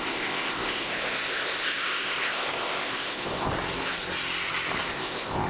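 Steady rushing noise of a fast slide down an icy road: wind buffeting the microphone over the scrape of the slide on ice.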